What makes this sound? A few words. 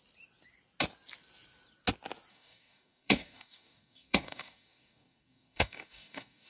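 hoe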